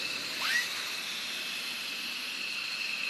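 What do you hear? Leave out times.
F-15E Strike Eagle's twin turbofan engines whining at taxi power: two steady high-pitched tones that waver slightly over a rushing hiss, swelling gently a few times as the jet moves.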